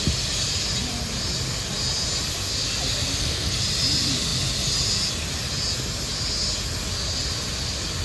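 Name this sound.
cicadas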